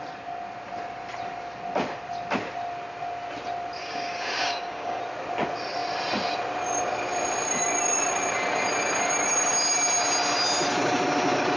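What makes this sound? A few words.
crossing bell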